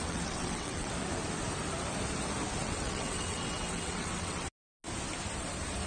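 Water cascading over the steps of a fountain, a steady rushing spill. The sound cuts out completely for a moment about four and a half seconds in.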